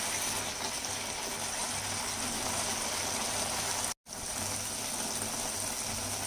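A curry of flat beans and potatoes sizzling and bubbling steadily in a steel pan while the added water cooks off and the masala roasts. The sound cuts out for an instant about three and a half seconds in.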